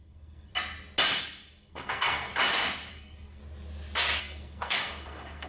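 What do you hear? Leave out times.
Hammer striking steel and bronze fabrication parts: a few light taps.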